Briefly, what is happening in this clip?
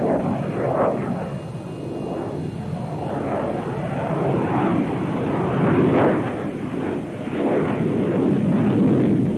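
Dassault Mirage 2000 single-engine delta-wing jet fighter flying a display, its jet roar swelling and fading in waves as it passes and manoeuvres.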